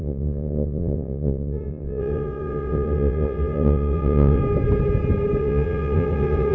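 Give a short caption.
Vehicle horns held in long blasts over the rumble of a moving car and wind on its microphone.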